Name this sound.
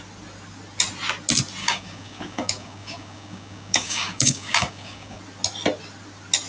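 computer mouse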